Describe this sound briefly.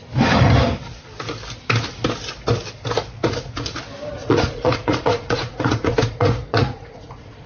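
Handling noise from a metal couscoussier steamer basket filled with oiled semolina: a run of light clicks and knocks as hands work the grain and a plastic bowl is moved.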